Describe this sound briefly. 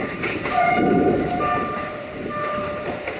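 Duewag class 628 diesel multiple unit running past, a steady rumble of engine and wheels with brief high-pitched tones coming and going.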